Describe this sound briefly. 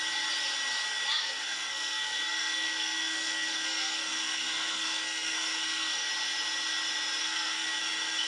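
Electric hair clippers running steadily with a constant hum.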